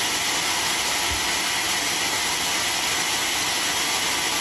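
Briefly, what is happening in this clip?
Sawmill machinery running steadily, a constant even whir that holds at one level.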